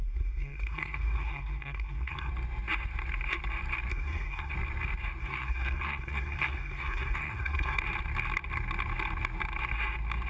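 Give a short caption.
An ATV engine running steadily as the quad rides along a dirt trail, a loud low rumble mixed with wind and rushing noise on the vehicle-mounted camera's microphone.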